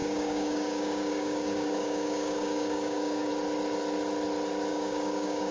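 Bench DC motor running at a steady speed and driving a washing machine universal motor by belt, spinning it as a generator: a steady electric motor hum with several fixed tones.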